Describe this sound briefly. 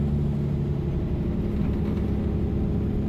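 Mercedes-Benz Citaro O530 LE bus's 12-litre OM457hla diesel engine running as the bus drives, heard from inside the passenger cabin.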